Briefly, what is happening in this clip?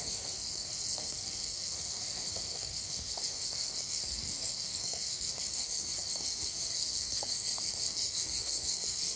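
Chorus of cicadas.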